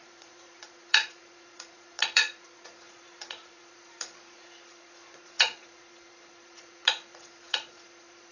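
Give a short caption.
Metal knife and fork clinking and scraping against a glass baking dish as a baked meat roll is cut: about a dozen sharp, irregular clinks.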